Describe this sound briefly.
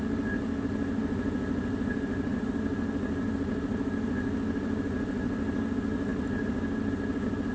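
Steady mechanical hum with a thin, faint high whine, unchanging throughout, like a machine running near the microphone; no speech.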